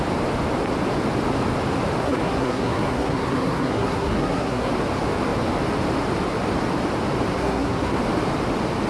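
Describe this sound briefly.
Rushing white water of rapids in a rocky forest creek, a steady noise.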